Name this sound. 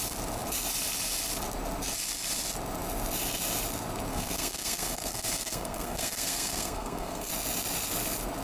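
frying meat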